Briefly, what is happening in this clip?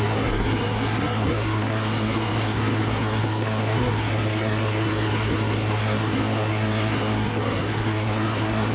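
Allis-Chalmers 7095 tractor's diesel engine running steadily under load while chopping hay, heard close to its exhaust stack.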